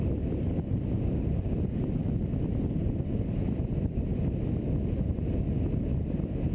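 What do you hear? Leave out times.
Steady rumble of wind and tyre noise from a car driving at highway speed.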